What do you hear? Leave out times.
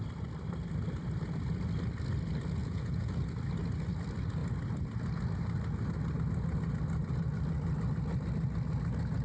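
The two Wright R-2600 radial engines of a B-25 Mitchell bomber running as it taxis, a loud, low, steady drone.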